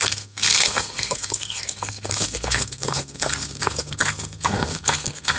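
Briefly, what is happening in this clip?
Pig eating iceberg lettuce: wet lip-smacking and crunching chews in quick, irregular clicks.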